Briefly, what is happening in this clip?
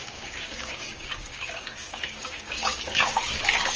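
Water running from a kitchen tap into a sink, unevenly, with scattered small clicks and knocks.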